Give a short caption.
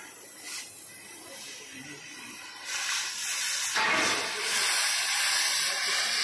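Gas cutting torch hissing as it cuts through steel.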